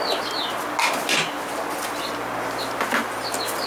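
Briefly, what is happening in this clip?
Scattered clicks and knocks of aerosol spray cans and a plastic Can Gun trigger-grip adapter being handled on a wooden workbench as the adapter is unclipped from a can.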